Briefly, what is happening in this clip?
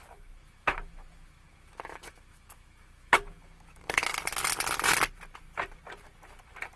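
A tarot deck being shuffled by hand: four longer bursts of cards rustling and flapping against each other, with many short taps and clicks of cards between them.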